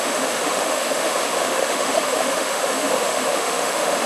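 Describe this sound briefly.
Shallow rocky stream flowing and babbling over stones through a small riffle, a steady, even rush of water with no breaks.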